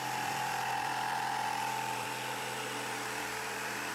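Corded electric jigsaw running steadily and loudly as it saws through a sheet of plywood.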